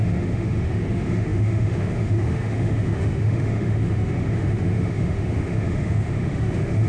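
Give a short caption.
Claas Lexion 770 combine harvester running at work, heard from inside the cab.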